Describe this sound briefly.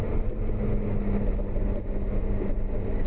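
John Deere 6170R tractor's six-cylinder diesel engine running steadily with a steady hum, heard from inside the cab as the loader tractor reverses with the throttle opened a little.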